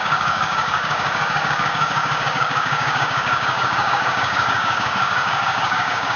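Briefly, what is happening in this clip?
1998 Kawasaki Vulcan 1500's V-twin engine idling steadily just after being started, with an even run of firing pulses.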